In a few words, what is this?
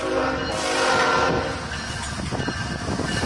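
train horn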